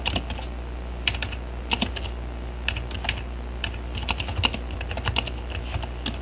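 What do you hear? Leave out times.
Typing on a computer keyboard: faint, irregular keystrokes as a sentence is typed out.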